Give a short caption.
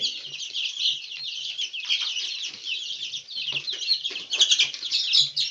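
A flock of young kienyeji chicks peeping continuously: many high-pitched cheeps overlapping without a break.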